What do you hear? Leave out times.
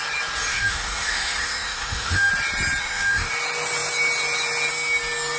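Angle grinder running steadily with its wheel against the corroded brass tank of an antique blowtorch, stripping the patina.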